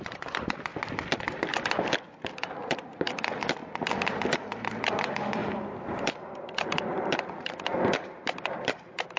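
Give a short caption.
Paintball markers firing across the field.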